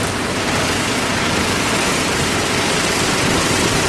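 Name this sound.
tractor and baler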